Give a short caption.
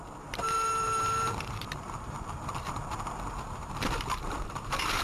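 Car interior road noise from a dashcam car on a snowy road.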